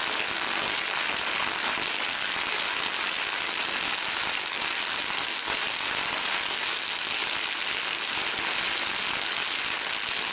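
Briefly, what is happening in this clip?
A string of firecrackers going off as a fast, unbroken crackle of small bangs, holding at an even loudness.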